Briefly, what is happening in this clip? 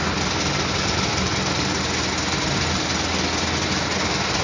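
Diesel engine of a truck-mounted mobile crane running steadily at raised revs, driving the crane as it hoists a heavy steel frame.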